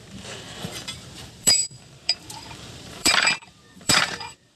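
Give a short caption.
Hammer striking a steel wrench laid across a new spindle bearing, driving the bearing into a Suzuki Multicab's brake disc hub.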